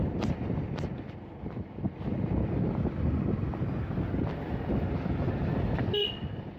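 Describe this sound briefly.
Motorbike ride: wind buffeting the microphone over the engine and road noise, rising and falling unevenly.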